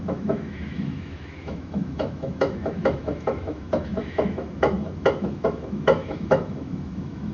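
Damaged double-row front wheel bearing of a VW Pointer, turned by hand at the hub, grinding with a rough rumble and a run of sharp clicks, about four a second, from about one and a half seconds in. The bearing is worn out.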